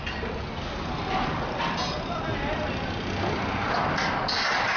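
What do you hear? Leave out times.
Hammer blows on formwork: a few sharp knocks at uneven intervals over steady background noise, with voices.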